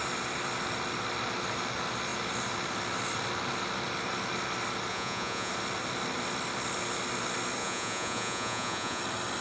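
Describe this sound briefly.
Downdraft wood gasifier running and feeding its stove-top burner: a steady mechanical hum with a rushing hiss, the sound of the gasifier's machinery and the woodgas flame.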